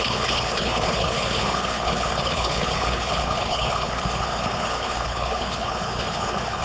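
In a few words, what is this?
tractor engine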